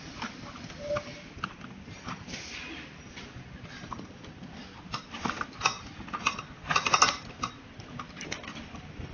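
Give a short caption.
Scattered clicks, knocks and short metallic rattles of e-bike parts and tools being handled during assembly.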